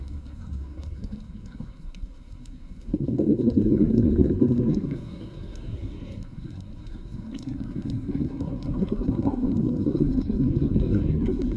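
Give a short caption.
Scuba regulator exhalations recorded underwater.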